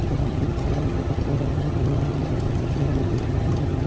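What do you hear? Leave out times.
Steady low rumble inside the cabin of a 2001 Suzuki Swift with a 1.3-litre four-cylinder, cruising at an even speed: engine and tyre noise on a slushy, snow-covered road.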